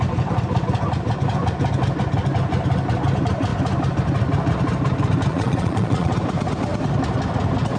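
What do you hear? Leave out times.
Engines of several vintage tractors running as they pass slowly in a line, with a fast, even pulsing throughout.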